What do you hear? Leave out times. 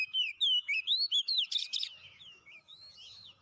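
Oriental magpie-robin singing.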